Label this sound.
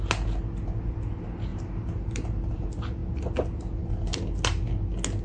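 book pages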